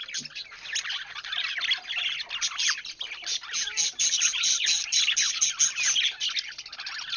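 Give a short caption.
Budgerigars chirping and chattering continuously.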